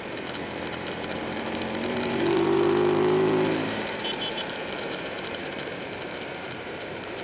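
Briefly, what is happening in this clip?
Buell 1125R's V-twin engine running at speed under a steady rush of wind noise.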